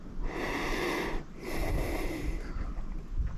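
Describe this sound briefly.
A man breathing heavily close to the microphone.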